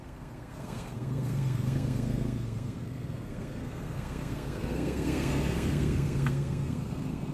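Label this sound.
road traffic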